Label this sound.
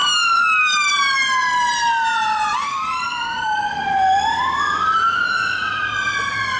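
siren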